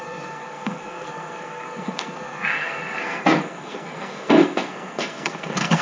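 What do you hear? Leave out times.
Hand tools and small plastic RC suspension parts being picked up and set down on a workbench: a handful of sharp knocks and clicks.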